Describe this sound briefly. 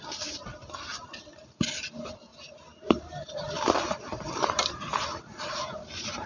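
Hands crumbling and crushing a chunk of hardened pure cement over dry cement powder: gritty crunching and crackling with powder trickling.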